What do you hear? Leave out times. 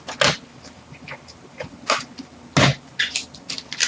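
Trading cards handled with light rustles and a sharp tap.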